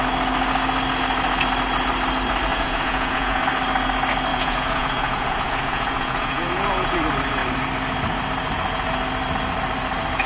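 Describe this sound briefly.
John Deere 7505 tractor's diesel engine running steadily.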